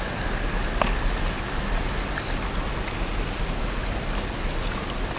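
Kayak paddling: a double-bladed paddle dipping and pulling through the water with steady splashing and water noise, with a couple of light clicks in the first second.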